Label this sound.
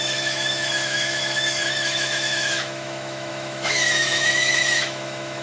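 power tool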